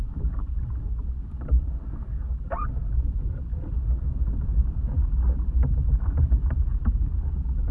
Galeliai, Lithuania, wind and singing tree
Very strong wind. Contact microphones on a "singing" tree